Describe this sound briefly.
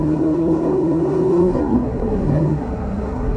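Ferrari 458 Italia's V8 engine heard from inside the cabin under hard acceleration.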